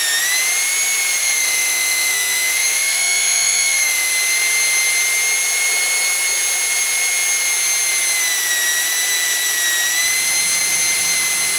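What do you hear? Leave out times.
Waterjet-powered homemade chainsaw running.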